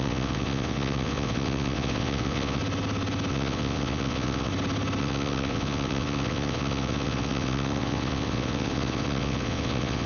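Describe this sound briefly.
Racing riding lawn mower's small engine idling steadily close to the microphone, a constant low hum.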